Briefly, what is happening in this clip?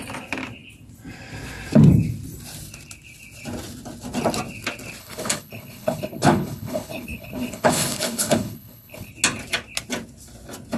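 Scattered knocks, taps and clicks of a car headliner tack strip and its push-in pins being fitted by hand against the rear-window opening of a 1968 Camaro's body.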